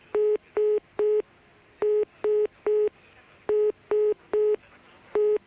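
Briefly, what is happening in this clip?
Telephone line tone.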